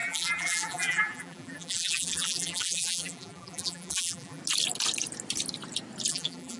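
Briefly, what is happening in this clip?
Blade scraping and cutting a fish, a string of short sharp scrapes and clicks.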